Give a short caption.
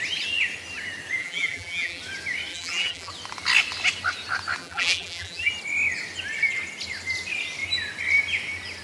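Several birds chirping and singing at once, a busy chorus of short high calls that goes on the whole time.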